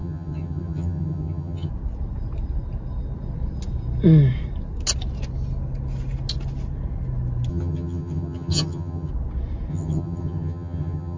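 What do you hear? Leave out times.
Steady low rumble of a car idling, heard from inside the cabin.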